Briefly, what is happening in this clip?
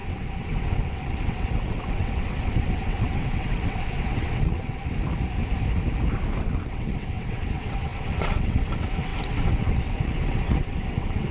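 Wind buffeting the microphone of a camera on a moving road bike: a loud, steady rumble, with a faint steady hum underneath and a couple of faint ticks.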